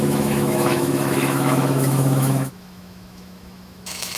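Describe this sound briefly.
Arc welding on steel tube with a Lincoln 225 stick welder: a crackling, sizzling arc in several runs separated by short pauses.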